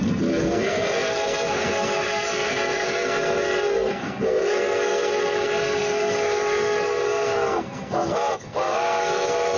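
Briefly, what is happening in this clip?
Strasburg Rail Road #90, a Baldwin 2-10-0 steam locomotive, working up close with its exhaust and running gear growing louder as it approaches.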